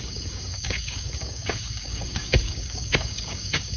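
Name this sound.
footsteps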